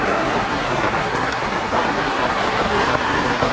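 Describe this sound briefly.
Heavy rain falling: a steady, even hiss that does not let up.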